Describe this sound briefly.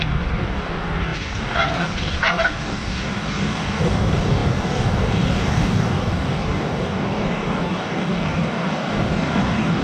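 Ocean surf washing on a beach, with wind buffeting the microphone: a steady rush of noise with a heavy low rumble.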